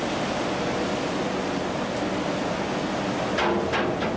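Sea water rushing and splashing along a fishing boat's side and its trawl net, a steady loud wash. A short pitched sound comes in about three and a half seconds in.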